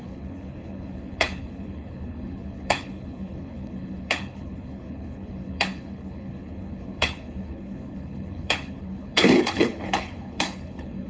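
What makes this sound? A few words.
metronome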